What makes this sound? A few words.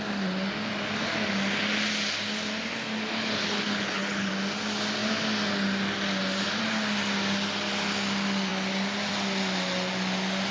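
tractor engine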